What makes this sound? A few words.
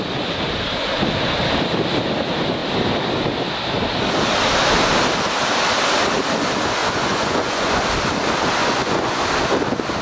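wind and surf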